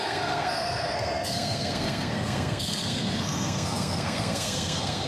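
Basketball game in a sports hall: a ball bouncing on the court over the hall's steady background noise.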